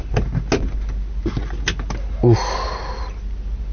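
Plastic cover of a car's interior dome light being pressed and snapped into its housing: a few sharp clicks. There is a brief vocal sound in the middle.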